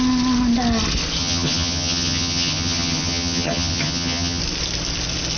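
Flour-dredged redfish pieces sizzling steadily as they fry in hot vegetable oil in a skillet, with a few sharp clicks of tongs about one and a half and four seconds in, and a brief held tone in the first second.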